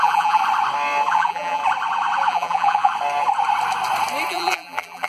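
Police vehicle siren wailing in a fast warble, briefly switching pattern about half a second in, then cutting off about four and a half seconds in.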